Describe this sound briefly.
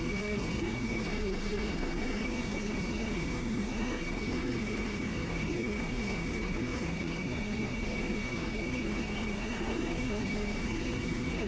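Steady engine and airflow noise inside an airliner cabin in flight, a low, even rush with a steady high whine running through it.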